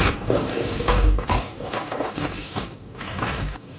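Cardboard box and paper packaging being handled on a table: irregular rustling and sliding, with a few light knocks, stopping near the end.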